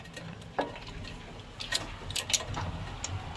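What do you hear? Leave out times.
Irregular metallic clicks and taps from a ratchet wrench and spark-plug socket as a new spark plug is threaded in and tightened by feel.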